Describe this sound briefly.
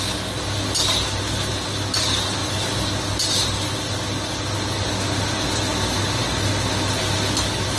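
Metal ladle stirring and scraping in a steel wok of braised chicken wings and potatoes.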